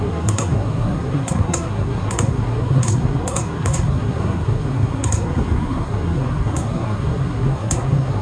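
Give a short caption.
Computer mouse clicking: about a dozen short, sharp clicks at irregular spacing, several in close pairs, over a steady low background hum.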